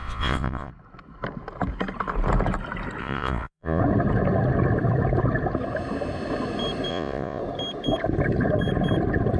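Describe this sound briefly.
Underwater scuba sound: a rushing, gurgling stream of exhaled regulator bubbles and water noise.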